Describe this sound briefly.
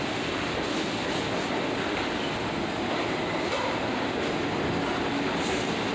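New York City subway train moving alongside the platform: a steady, loud rumble of wheels on rail with a faint whine gliding up and down in pitch.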